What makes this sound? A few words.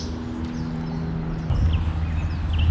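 bird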